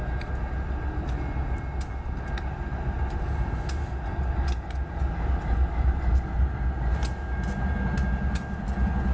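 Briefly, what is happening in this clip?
GE AC44CW diesel locomotives running close past with a steady low engine rumble.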